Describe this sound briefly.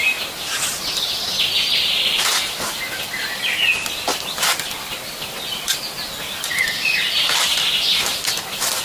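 Forest ambience with short bird chirps now and then over a faint high hiss, broken by scattered sharp clicks and taps.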